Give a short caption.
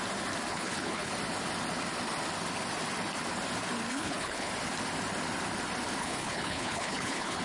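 Steady rushing of flowing river water, with a few faint clicks.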